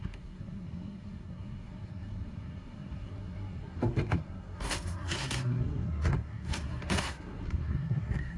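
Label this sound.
keys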